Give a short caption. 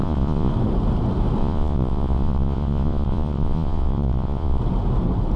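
Steady in-cabin noise of a car at speed on a wet road: the engine running at a steady pitch under the hiss and rumble of tyres through water.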